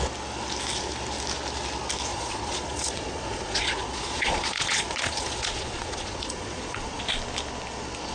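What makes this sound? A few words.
digging hands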